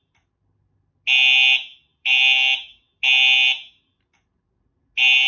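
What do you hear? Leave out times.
Simplex SmartSync Truealert horn strobe (4906-9127) sounding the temporal code 3 fire alarm signal after the manual pull station is pulled.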